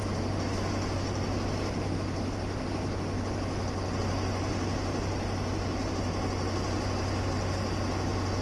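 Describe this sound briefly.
Vehicle engine and tyre noise heard from inside a moving car: a steady low drone with constant road rumble.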